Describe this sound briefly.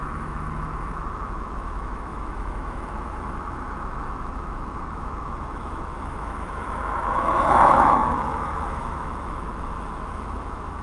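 Steady low rumble heard inside a stationary car.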